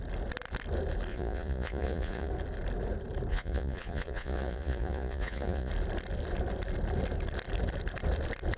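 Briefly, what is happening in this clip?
A camera strapped to a road bike's seatpost rattling hard and continuously on a fast descent, with many quick clicks over a steady rush of wind and tyre noise on rough, cracked asphalt.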